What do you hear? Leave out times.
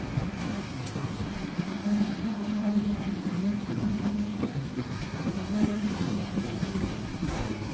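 A pair of ČD Cargo class 742 diesel-electric locomotives approaching and passing close by at the head of a container freight train.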